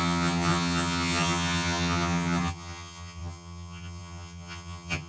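Mains-voltage arcing across the salted, water-soaked circuit board of an early-2000s RCA CRT television: a loud electrical buzz with crackling that cuts off suddenly about two and a half seconds in. A few scattered ticks follow, then a sharp pop near the end.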